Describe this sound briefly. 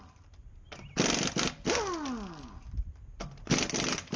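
Pneumatic impact wrench with a 13/16" socket hammering lug nuts loose on a car wheel: several short rattling bursts, each trailing off in a falling whine as the air motor spins down.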